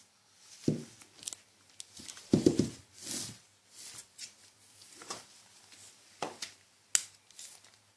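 Scattered knocks, scrapes and rustles of rubber-gloved hands handling a glass jar of soil, its lid and a wooden stick. The loudest knocks come about half a second in and near two and a half seconds in, with a sharp click near the end.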